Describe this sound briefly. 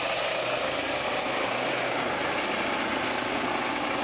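Air ambulance helicopter's turbine and rotor running loudly and steadily as it lifts off from the grass.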